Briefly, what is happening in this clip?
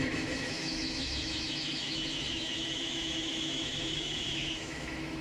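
CNC lathe rough-turning a hardened C40 steel flange: a steady machine hum.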